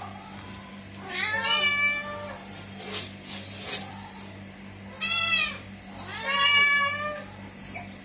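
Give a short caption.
Cats meowing: four drawn-out meows.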